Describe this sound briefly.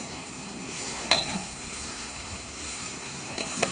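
Chili and shrimp-paste sauce sizzling in hot oil in a large wok while a wooden spatula stirs and scrapes it, with scattered sharp clicks and taps from the utensils against the pan, bunched in short runs.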